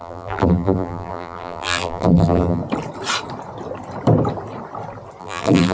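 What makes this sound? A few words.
water splashing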